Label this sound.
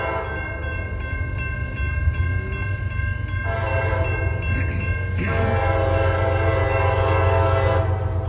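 train horn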